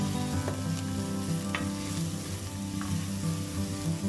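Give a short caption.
Chopped onion and garlic sizzling steadily as they fry in coconut oil in an enamelled pot, stirred with a spoon that clicks and scrapes against the pot now and then.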